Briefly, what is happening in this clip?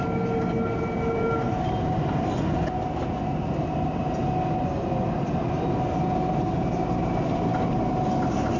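Tokyu 3000 series electric train running on the rails with a steady whine over the rumble of wheels and track, slowing as it nears a station.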